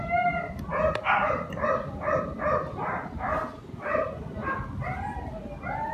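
A dog yipping and whining in a run of short, high calls, about two a second.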